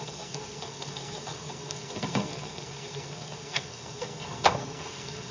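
Plantains frying in hot oil, the oil bubbling with a fine, steady crackle, while a metal slotted spoon lifts them out. The spoon gives a few sharp taps, the loudest near the end.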